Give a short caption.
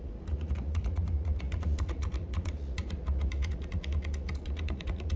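Continuous typing on an mStone Groove T SF mechanical keyboard fitted with low-noise (silent) red linear switches: a dense, unbroken run of keystrokes in quick succession.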